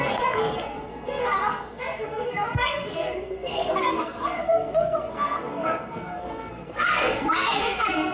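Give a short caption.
Many children's voices talking and calling out over one another in a large hall.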